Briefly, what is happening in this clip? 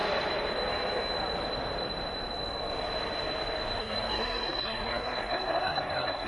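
Steady rumbling rink noise of an ice hockey game: skates scraping and gliding on the ice under the hum of a large, echoing arena, with a thin steady high whine.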